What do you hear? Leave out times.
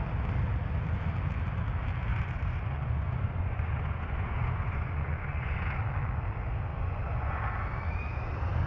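Twin jet engines of an F-15 fighter at full afterburner on a take-off roll: a loud, steady rumble with crackle.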